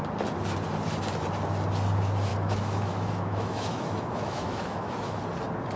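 Paintbrush swishing back and forth over a styrofoam ceiling tile in a quick run of short strokes, over a low steady hum.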